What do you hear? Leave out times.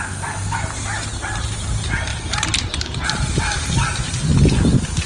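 Aerosol spray-paint can hissing in long bursts as paint is sprayed onto a bicycle frame.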